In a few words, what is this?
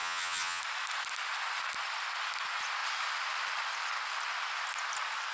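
bonfire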